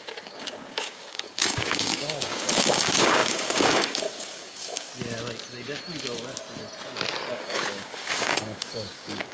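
Footsteps and dry scrub brushing and snapping against legs and a backpack as people walk through thick brush, with the loudest rustles about one and a half to three and a half seconds in. Faint talking in the background through the middle.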